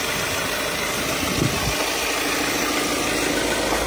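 Audi Q3's engine idling steadily, with one short thump about one and a half seconds in.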